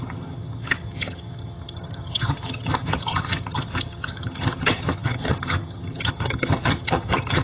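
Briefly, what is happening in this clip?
Close-miked wet chewing and mouth sounds of a person eating vinegar-cured mackerel (shime saba).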